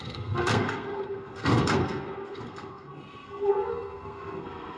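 Sonalika DI 50 tractor's diesel engine running under load as it pulls a hydraulic tipping trailer with its bed raised, with two loud rushes of soil sliding off the bed in the first two seconds. A steady mid-pitched whine comes and goes over the engine.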